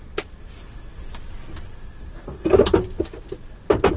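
A few short knocks and clicks in a small room: one click near the start, then two brief clusters of knocks later on.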